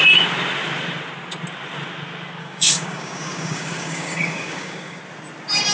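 Cab noise inside a moving fire apparatus: a steady engine drone with road noise. There is a brief loud sound just at the start and a sharp click about two and a half seconds in.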